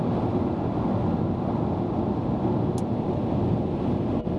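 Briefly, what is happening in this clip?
Steady road noise of a car driving at motorway speed, heard inside the cabin: a low, even rumble of tyres and engine.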